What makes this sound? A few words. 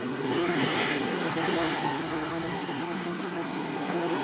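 engine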